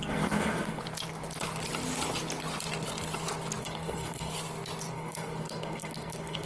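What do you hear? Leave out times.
Eating sounds at the table: irregular small clicks and taps as hands pick at pieces of chicken tangdi kebab and bones on the plates.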